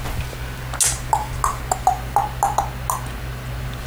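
Buttons on a VoiceLive vocal effects unit being pressed: a quiet run of about nine light clicks over two seconds, starting about a second in, over low room hum.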